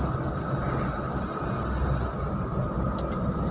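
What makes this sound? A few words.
truck engine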